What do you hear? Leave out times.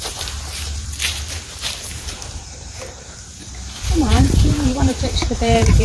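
Low rumble of wind on the microphone with scattered small clicks and rustles in the woodland.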